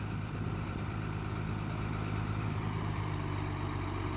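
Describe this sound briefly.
Idling Cummins 8.3-litre inline-six turbo diesel in a Ford F800 truck, running steadily.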